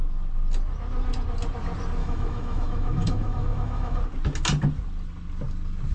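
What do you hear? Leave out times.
Steady low mechanical hum inside an aluminium boat's cabin, with knocks and clunks as someone moves about and handles gear, two of them loud.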